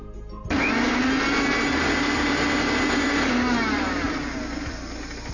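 Electric Aero mixer grinder switched on about a second in, its motor running loud and steady while grinding a thick wet masala paste in the steel jar. Near the end its pitch and level fall as it winds down.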